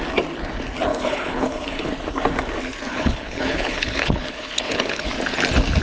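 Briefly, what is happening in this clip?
Mountain bike ridden over a rough dirt trail.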